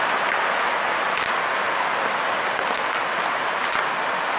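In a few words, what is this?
bubble wrap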